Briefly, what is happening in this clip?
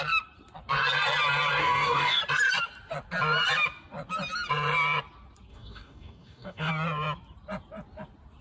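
A goose honking in a run of harsh calls.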